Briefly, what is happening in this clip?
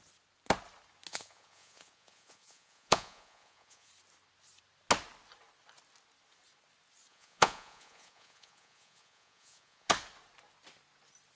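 Rinaldi Calabria 700 g axe chopping into a felled branch.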